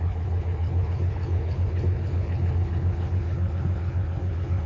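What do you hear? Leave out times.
Old forklift's engine running steadily, a low even drone.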